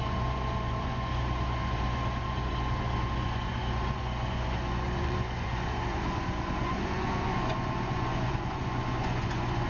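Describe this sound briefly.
Hitachi EX120 hydraulic excavator's diesel engine running steadily as it digs and swings its bucket, its pitch shifting slightly now and then.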